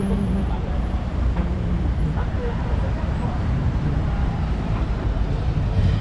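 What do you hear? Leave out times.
City street ambience: steady road-traffic noise with passers-by talking.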